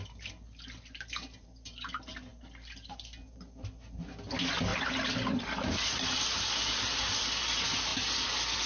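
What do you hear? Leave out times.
A knife taps through bracken stems onto a plastic cutting board in scattered cuts.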